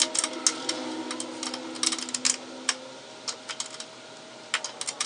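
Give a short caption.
Hand ratchet wrench clicking in quick, irregular runs, with small metallic clinks, as bolts are run in on a car's front control arm mount.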